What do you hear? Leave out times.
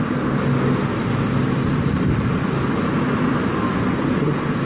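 Steady low engine hum over even outdoor background noise.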